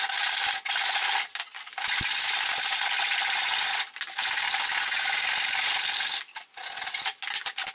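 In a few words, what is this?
handsaw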